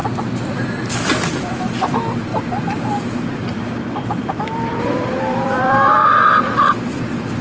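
Hens clucking in short scattered calls, then one hen gives a long, rising call about five seconds in that grows louder and cuts off suddenly about two seconds later. A sharp click sounds about a second in.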